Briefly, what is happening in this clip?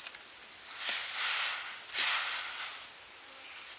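Instant noodles worked with a ladle in a pot of boiling water: several splashy swishes of water and a couple of sharp clinks of the ladle against the pot, over a steady hiss of boiling.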